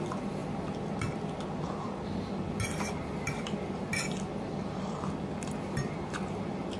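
Metal fork clinking and scraping against a plate while picking up poutine: scattered sharp taps, the loudest about a second in.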